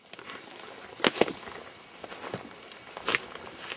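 Footsteps crunching through dry brush and deadfall, with irregular twig snaps; the loudest are two sharp cracks about one and a half seconds in.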